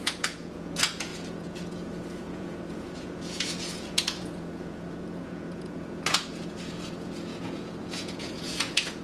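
Plastic film-developing reel clicking and rattling as a wet strip of 35 mm film is pulled off it and handled, with scattered sharp clicks and knocks over a steady hum.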